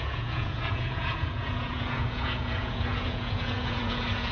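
Propeller airplane engine droning, a steady hum that comes in about two seconds in over a constant low rumble.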